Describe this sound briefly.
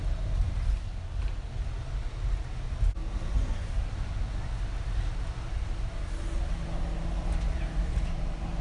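Car running: a steady low engine hum with road rumble.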